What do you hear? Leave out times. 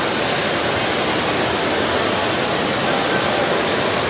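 Steady hiss of an oxygen-fuel glassworking torch flame heating borosilicate tubing, with faint voices underneath.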